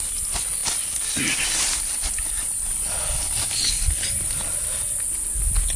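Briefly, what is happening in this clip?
Outdoor rural ambience with a steady high-pitched insect drone, over low rumbles and thumps from the phone being handled close to the microphone.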